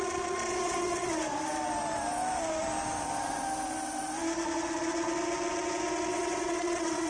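Brushless motors and propellers of an FPV quadcopter whining in flight, the pitch following the throttle: it dips about one and a half seconds in, climbs back about four and a half seconds in, and glides up and then down near the end.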